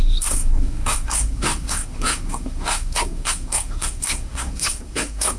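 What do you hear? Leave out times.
A person chewing food close to the microphone.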